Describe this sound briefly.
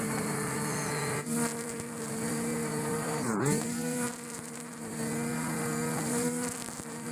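Backpack brush cutter running at high revs, spinning 2.2 mm nylon trimmer line through grass: a steady, high engine whine.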